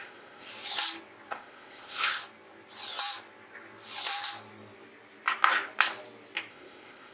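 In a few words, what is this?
cordless drill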